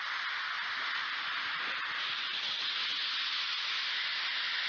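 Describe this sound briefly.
Ghost-radio static.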